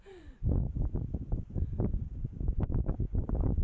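Wind buffeting the microphone, a loud, gusty rumble that sets in suddenly under half a second in. Just before it, a brief falling voice-like sound.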